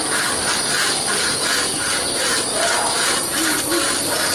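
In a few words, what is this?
insect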